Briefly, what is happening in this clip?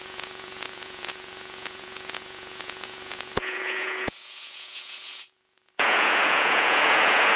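Aircraft radio static.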